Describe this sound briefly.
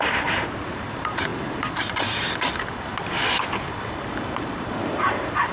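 Dogs and puppies playing and scuffling on grass: scattered light clicks and rustles, with a few brief high squeaks.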